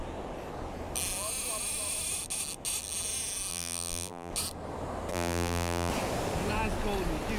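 Surf washing over the beach and wind buffeting the microphone, with a high, steady whir for about three seconds near the start as line is wound onto the conventional fishing reel while a bull redfish is brought into the wash.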